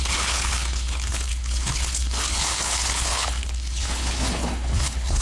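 Cellophane wrappers of Panini Prizm cello packs crinkling and tearing as the packs are ripped open by hand, with a few louder crackles near the end.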